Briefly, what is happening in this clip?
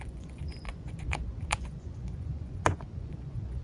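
Gray squirrel chewing dried corn kernels: irregular clusters of small, crisp cracking clicks, some runs quick and tightly spaced, others single.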